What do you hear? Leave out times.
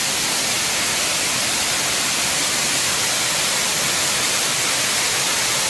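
Waterfall pouring over rocks.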